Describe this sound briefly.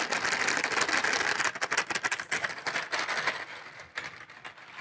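Plastic bag crinkling and rustling as high-protein flour is shaken out of it into a stainless steel mixer bowl.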